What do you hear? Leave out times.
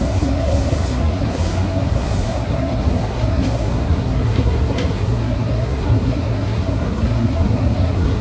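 Seibu 263F electric commuter train running at steady speed, heard from inside the car: a steady low rumble with a constant mid-pitched hum that fades in and out.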